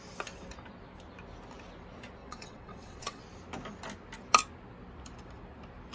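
A handful of small, irregular clicks and taps as a screwdriver and the rectifier are handled and fitted against the motorcycle's parts; the loudest is a sharp click a little under four and a half seconds in.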